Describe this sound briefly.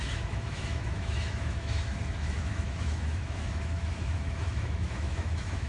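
Freight train passing close by: the lead diesel locomotives rumble as they approach and go past.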